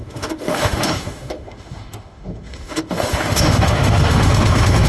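Small boat engine being started: a first try turns it over for about a second without catching, then about three seconds in it catches and runs steadily with a fast, even beat.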